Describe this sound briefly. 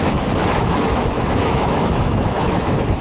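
An express train of passenger coaches overtakes at speed on the next track, close alongside: a steady rushing clatter, with the wheels clicking rhythmically over the rail joints.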